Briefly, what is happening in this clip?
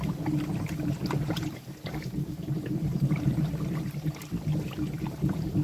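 Molten wax boiling in a dip tank around a wooden bee box, with many small pops and crackles as moisture steams out of the wood. A steady low rumble runs underneath.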